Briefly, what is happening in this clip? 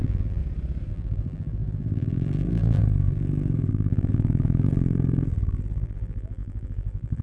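Royal Enfield Classic 500's single-cylinder engine running at low speed, heard from on the bike.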